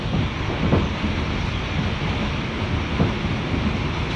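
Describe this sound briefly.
A New York City Subway 2 train running on elevated track, heard from inside the car: a steady rumble of wheels and running gear, with now and then a sharp clack as the wheels pass over rail joints.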